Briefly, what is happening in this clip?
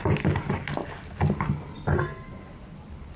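Hands rubbing and patting seasoning into a raw whole chicken in a stainless steel bowl: irregular soft wet slaps and squelches of skin and meat.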